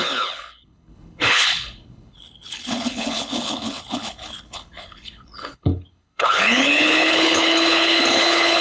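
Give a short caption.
Electric hand mixer whipping egg whites in a glass bowl: a steady motor whine with the beaters whirring.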